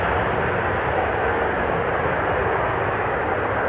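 Soko J-22 Orao attack jet's twin turbojet engines at takeoff power as it rolls and lifts off, a steady rushing noise with no distinct whine.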